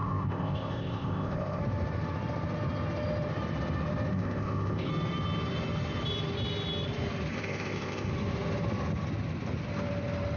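Busy street traffic: engines of passing auto-rickshaws, scooters and cars running with a steady low rattling rumble, and short high horn beeps about half a second in and again around four and a half to six and a half seconds in.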